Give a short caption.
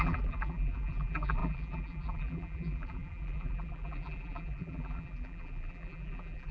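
Off-road vehicle driving over a rough dirt trail, heard from on board: a steady low rumble of engine and tyres, with scattered rattles and knocks as it jolts over rocks.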